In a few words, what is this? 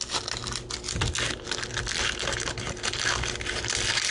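plastic wrapper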